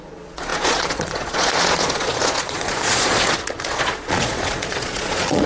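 Plastic shopping bags rustling and crinkling as they are handled and unpacked, starting about half a second in.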